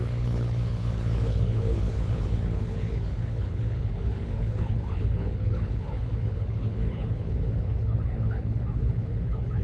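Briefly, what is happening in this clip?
Open-air football match sound: players' distant shouts and calls over a steady low rumble.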